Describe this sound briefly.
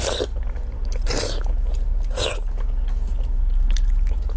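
A person chewing and biting into chili-covered pork, close to a collar microphone.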